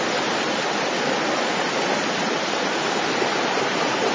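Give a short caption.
Steady rush of river water, an even noise with no breaks.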